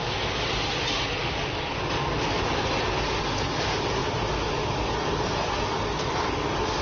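Youtiao deep-frying in a large wok of hot oil: a steady sizzle with a low rumble underneath, and a few light clicks.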